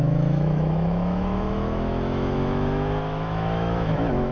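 Yamaha FZ-07's 689cc 270-degree crossplane parallel-twin engine, fitted with an Akrapovič exhaust, accelerating from a pull-away. Its pitch rises steadily for about four seconds, then breaks and drops near the end as the rider shifts up a gear with the clutch.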